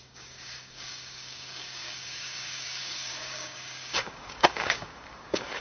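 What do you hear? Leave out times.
Metal knocks and clinks from workshop handling.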